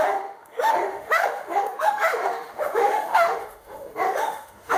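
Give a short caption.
Dogs barking and yipping in play, almost without a break, the barks coming in quick runs.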